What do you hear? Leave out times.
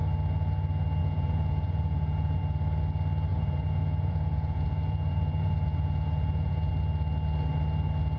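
Engine and propeller of a Gobosh 700 light-sport aircraft droning steadily at high power, heard inside the cockpit, as the plane is held nose-high into a power-on stall.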